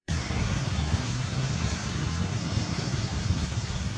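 Steady outdoor background noise with a low rumble, starting after a brief dropout to silence.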